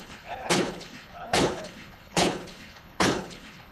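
A string of pistol shots, evenly spaced about one every 0.8 s, five in all, the last a little past three seconds in.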